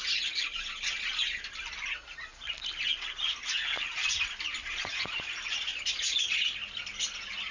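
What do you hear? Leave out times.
Flock of budgerigars chattering and warbling without pause, the chorus swelling and easing by turns, with a few sharp squawks.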